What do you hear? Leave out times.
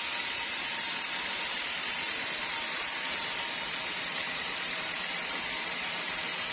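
Band sawmill sawing lengthwise through a curved teak log: a steady, even cutting noise with a faint high tone.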